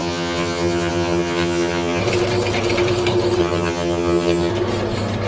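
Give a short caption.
Belt-driven meat grinder running steadily under load, a constant motor hum with a fixed low tone, as play dough is forced through its grinding plate. The sound swells slightly a couple of times as more dough is fed in.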